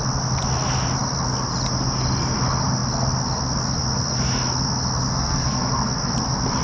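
Insects trilling steadily, a continuous high-pitched chorus like crickets at dusk.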